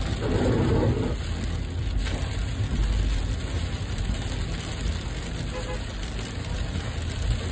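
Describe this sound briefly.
Steady drone of a car driving on a wet highway, heard from inside the cabin: a low engine and road noise under a constant hiss.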